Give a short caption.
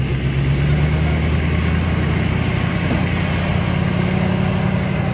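Dual-rear-wheel pickup truck towing a loaded trailer drives past, its engine pulling under load and rising in pitch as it accelerates.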